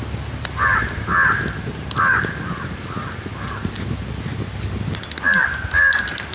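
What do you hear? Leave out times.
Crows cawing.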